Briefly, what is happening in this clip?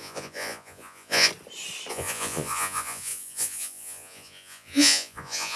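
Coloured pencil scratching on paper as a heart is coloured in, with a few sharp knocks.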